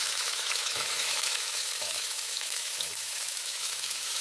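Chopped okra, onion, peppers and tomato sizzling steadily in very hot coconut oil, with a few sharp pops.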